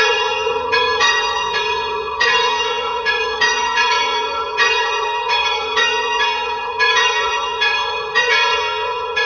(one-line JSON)
{"title": "Gießen, Deutschland - Glocken der Lichtkirche", "date": "2014-06-13 12:13:00", "description": "Three people with sound proof head phones (needed!) ring the bells of the temporarily installed \"Lichtkirche\" at the Landesgartenschau. Systematic tuning (of the bells) meets chaotic coordination. Recorded with ZoomH4N", "latitude": "50.59", "longitude": "8.69", "altitude": "161", "timezone": "Europe/Berlin"}